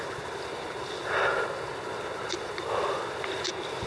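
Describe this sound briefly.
A climber breathing hard on the ascent, close to the microphone.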